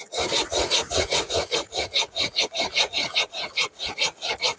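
Hand saw cutting through a branch of a fallen tree: rapid, even back-and-forth scraping strokes, several a second, starting after a brief silence.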